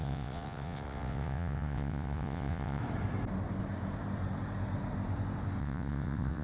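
Road traffic passing on a multi-lane road: cars, a van and a lorry going by, a steady rumble of engines and tyres.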